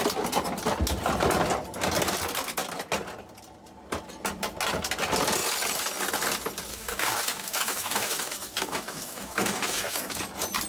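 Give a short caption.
Twin-shaft industrial shredder's rotating cutter discs crunching and cracking through plastic printer casings and an HP Scanjet 8200-series flatbed scanner, a dense run of snaps and clinks over the steady drone of the machine.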